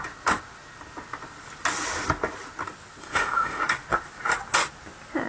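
Card stock and craft tools being handled on a desk: scattered clicks and taps, with two sharp clicks, one a little under half a second in and one about four and a half seconds in, and a half-second sliding swish about one and a half seconds in.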